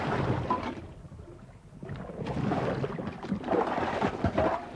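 Water splashing and churning as a loaded canoe is rolled over and brought back up in an Eskimo roll. One loud surge comes at the start and a second swell about two seconds in.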